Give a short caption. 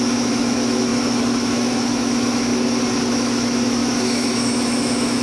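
Premier BCM047 1 HP belt-driven electric air compressor running steadily on its first start, a constant hum from the motor and pump as the 100-litre tank begins to fill.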